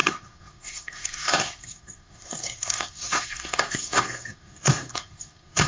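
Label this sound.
digging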